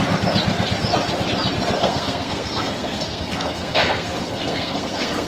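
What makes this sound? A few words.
vehicle engine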